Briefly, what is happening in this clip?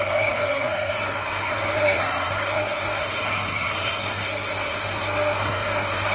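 Dyson Stowaway Animalpro cylinder vacuum cleaner running steadily at full speed, a constant rushing hiss with an even motor whine.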